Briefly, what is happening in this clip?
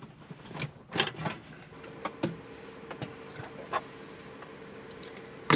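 Rummaging and handling sounds as a kettle is got out of storage inside a camper van.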